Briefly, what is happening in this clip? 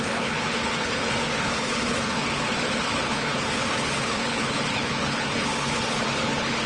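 CNC router spindle running with its bit cutting thin plastic sheet: a steady, loud hiss and whine over a constant hum.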